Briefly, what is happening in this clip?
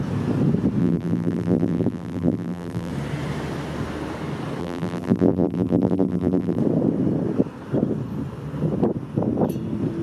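Road traffic.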